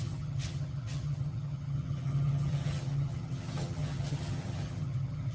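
Truck engine idling with a steady low hum that swells briefly about one and a half seconds in, while long steel reinforcing bars clink and scrape as they are slid off the truck bed onto the ground.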